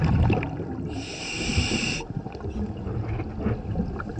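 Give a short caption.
A scuba diver breathing through a regulator underwater: hissing inhalations alternate with rumbling, bubbling exhalations in a slow cycle of about four breaths.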